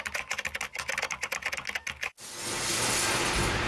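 Rapid typing on keys, a quick run of clicks that cuts off abruptly a little over two seconds in; then a steady rushing hiss fades up and holds.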